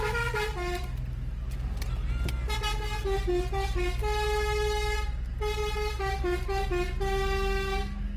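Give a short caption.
Basuri multi-tone 'telolet' bus horn fitted to a car, playing tunes of short, stepping notes.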